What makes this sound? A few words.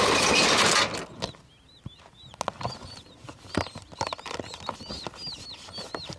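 birds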